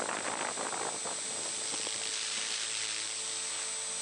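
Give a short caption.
Align T-Rex 450 Sport electric RC helicopter in flight, heard from its onboard camera: a steady high whine of the motor and rotor.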